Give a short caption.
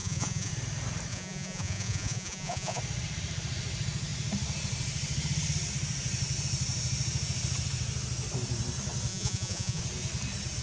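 Outdoor ambience.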